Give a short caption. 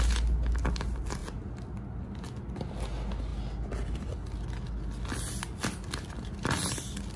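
Crinkling and crackling of a tape-covered paper squishy being squeezed and turned in the hands, irregular sharp crackles throughout.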